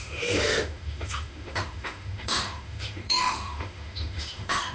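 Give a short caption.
Metal spoons and chopsticks clicking against bowls as two people eat soup and rice, with brief slurps and mouth noises, over a low steady hum.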